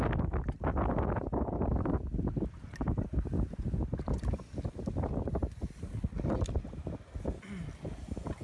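Loud, gusty wind buffeting the microphone on an open boat, with irregular knocks through it.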